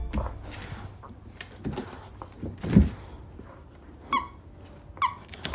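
Squeaker in a plush zombie-hand dog toy squeaked twice by a boxer puppy mouthing it: two short high squeaks about a second apart in the second half. Before them come soft knocks and a thump about two and a half seconds in.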